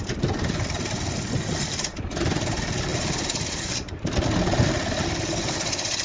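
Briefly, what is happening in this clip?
Woodworking power tools cutting and sanding wood.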